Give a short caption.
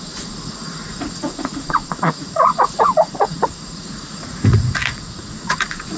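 Backyard hens feeding: frequent sharp, irregular taps of beaks pecking at feed.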